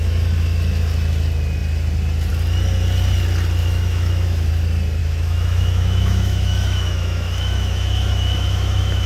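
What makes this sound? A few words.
vehicle engine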